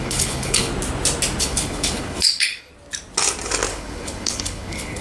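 A dog's claws clicking on a ceramic tile floor as it walks, a run of light irregular clicks. One sharper click comes about two seconds in, and then the sound briefly cuts out.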